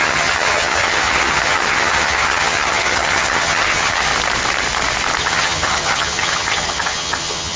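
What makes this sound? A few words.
applause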